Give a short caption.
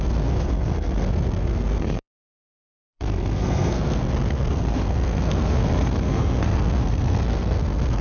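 Vintage Fiat race car's engine running hard at racing speed, heard from the open cockpit with heavy wind noise on the microphone.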